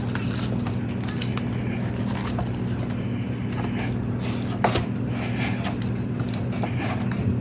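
Hands tearing warm roasted chicken meat off the bone in a foil pan: soft tearing and squishing with a few sharp clicks, over a low steady hum.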